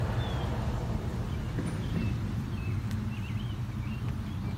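Outdoor ambience: a steady low rumble with small birds chirping faintly, the chirps coming more often in the second half.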